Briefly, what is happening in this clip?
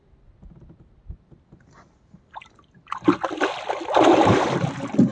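A hooked pike of about 7 kg thrashing at the water's surface beside the boat as a hand grabs for it: faint knocks.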